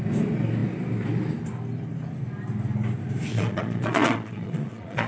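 A rose-ringed parakeet gives one short squawk about four seconds in, over a low steady background hum.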